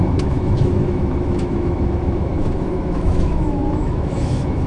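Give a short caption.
MAN Lion's City NÜ 273 city bus's diesel engine and Voith automatic gearbox running under way.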